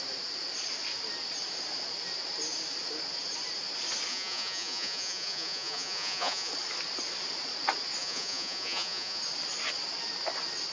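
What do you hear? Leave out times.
Steady high-pitched drone of insects, with a scattered handful of short clicks and small chirps over it.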